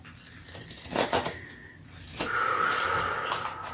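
Oracle cards being handled and drawn from the deck: a faint tap about a second in, then a soft sliding rustle of cards for over a second.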